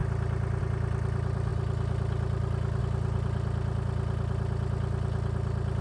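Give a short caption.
Kubota tractor's diesel engine running steadily at an even speed, deep and unchanging with no revving.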